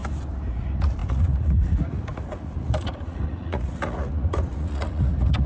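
Irregular crunches and scrapes in packed snow, a few sharp knocks among them, over a steady low rumble.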